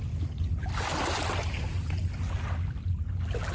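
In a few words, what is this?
waves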